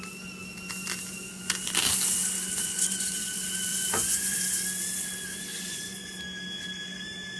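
Red-hot kitchen knife blade hissing and sizzling as it cuts into a banana, the skin steaming. The hiss starts about one and a half seconds in and fades out a little past halfway, with a few sharp clicks of the blade near the start. Under it, a steady whistle-like tone rises slowly in pitch.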